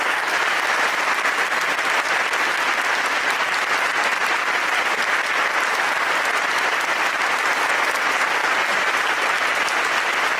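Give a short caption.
Audience applauding steadily, a long, even round of clapping.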